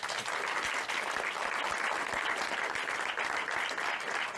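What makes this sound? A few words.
applause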